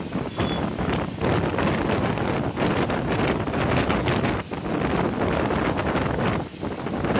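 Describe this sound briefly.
Wind buffeting the microphone of a camera moving along a road in traffic: a loud, continuous rumbling noise.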